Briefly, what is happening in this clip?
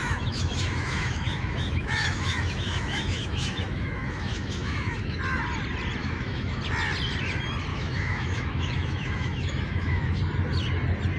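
Many birds calling faintly and continuously, short harsh calls overlapping one another, over a steady low hum.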